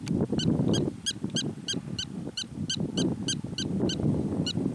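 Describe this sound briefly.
Black-tailed prairie dog giving its alarm call.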